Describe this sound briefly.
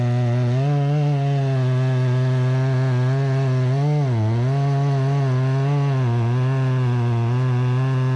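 Chainsaw cutting into the base of a rotten oak trunk. Its engine revs up and down several times.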